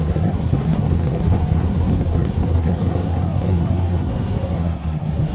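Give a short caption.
Blade 350QX quadcopter's four brushless motors and propellers humming steadily in flight, heard from the camera on the airframe, their pitch shifting as the throttle changes.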